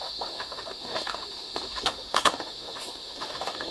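Footsteps on wooden planks: a few light knocks about two seconds in, over a faint steady high-pitched buzz.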